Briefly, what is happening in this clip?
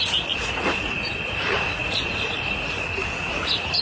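Steady high-pitched chirring of crickets, with short higher chirps now and then. Over it, soft rustling and light thuds of a thick fleece blanket being shaken out and spread over a bed.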